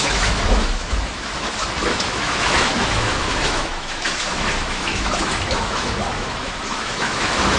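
Sea water sloshing and lapping around kayaks, with the splashes of kayak paddle strokes. Wind buffets the microphone with a low rumble, strongest about half a second in.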